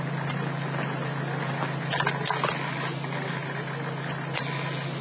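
Wood fire crackling: three sharp pops a little over one and a half seconds in and one louder pop later on, over a steady low hum.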